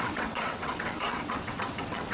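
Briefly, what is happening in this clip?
Chopped garlic sizzling and crackling in hot oil in a small frying pan.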